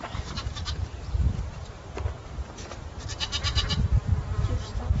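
Desert bighorn sheep lambs bleating. These are the calls of lambs separated from their mother. There are two bleats, a short one just after the start and a longer one about three seconds in.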